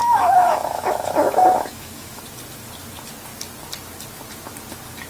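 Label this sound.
kitten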